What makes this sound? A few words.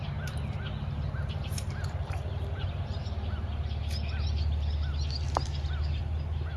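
ambient hum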